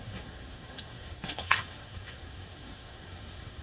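A few quiet clicks and rustles of cardboard packaging and small metal parts as a gold-plated Gotoh guitar tuning machine is lifted out of its box insert, over a steady low hum.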